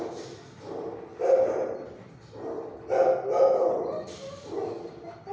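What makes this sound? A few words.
dog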